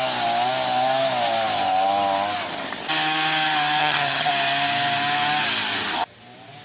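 Chainsaw running and cutting branches, its revs wavering up and down. Near the end it gives way abruptly to a fainter, steady engine hum.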